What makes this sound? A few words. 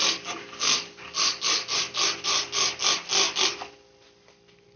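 spray bottle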